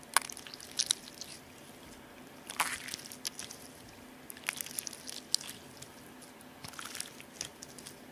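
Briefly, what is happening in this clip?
Homemade borax slime being squeezed in the hands and pressed onto a glass tabletop, close to the microphone. Soft sticky squelches come first.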